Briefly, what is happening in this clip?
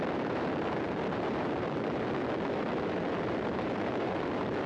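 Mooney M20C single-engine light aircraft in cruise flight at about 175 mph: a loud, unchanging rush of airflow and engine noise, with wind buffeting the camera's microphone.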